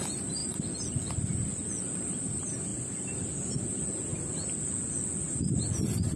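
Outdoor ambience with a steady high-pitched insect buzz and faint bird chirps. About five seconds in, a louder stretch of low rustling and thumping.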